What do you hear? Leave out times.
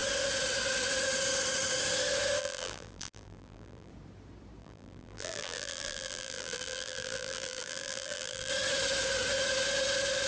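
Brushed micro quadcopter's tiny motors and propellers whining steadily in flight, the pitch wavering and the sound swelling as it moves.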